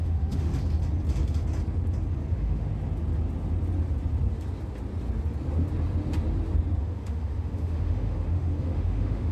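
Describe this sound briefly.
Inside a Scania K280UB city bus, its rear-mounted 9-litre five-cylinder diesel runs under way with a steady low rumble that rises and falls in pitch as the bus accelerates and eases off. A few brief clicks sound along the way.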